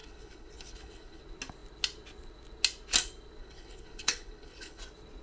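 Metal clicks and scrapes as a PCIe card is slid out of its slot in a Dell PowerEdge R820 riser cage, the card's steel bracket rubbing against the cage. The sharpest clicks come about two and a half seconds in and again a second or so later.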